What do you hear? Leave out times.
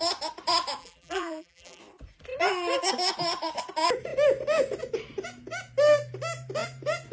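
Babies laughing: several infants in turn, each giving runs of quick, high-pitched belly laughs and giggles, with short breaks between them.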